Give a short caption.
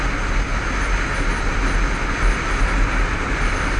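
Honda CBF500 parallel-twin motorcycle riding along at road speed, with wind rushing over the camera microphone and the engine running underneath.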